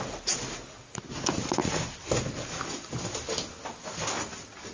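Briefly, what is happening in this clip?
Irregular scuffing and crunching footsteps on a gritty cellar floor, mixed with handling knocks.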